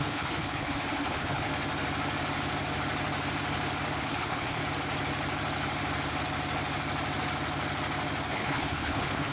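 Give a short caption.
Sawmill band saw running as its blade rips lengthwise through a large hardwood log: a loud, steady machine sound that does not change in level.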